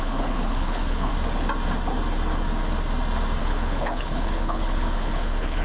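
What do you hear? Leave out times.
Single-drum road rollers, a Sakai SV525 among them, running steadily on their diesel engines. The sound is strongest in the low end.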